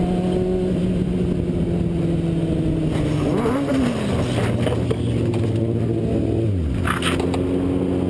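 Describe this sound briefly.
Motorcycle engine running steadily, its note falling away a few times as the throttle is rolled off.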